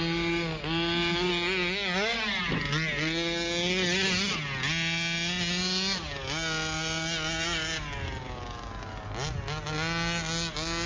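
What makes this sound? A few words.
RC car engine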